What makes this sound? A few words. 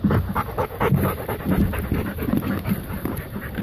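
dog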